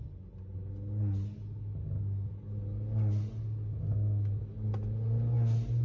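Volkswagen Polo GT's 1.2 TSI turbocharged engine heard from inside the cabin, pulling and easing off repeatedly. Each throttle lift-off brings a short 'pis' hiss from the aftermarket Forge blow-off valve venting boost, three times.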